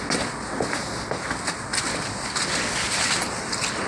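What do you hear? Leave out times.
Footsteps on a tiled outdoor patio scattered with fallen leaves.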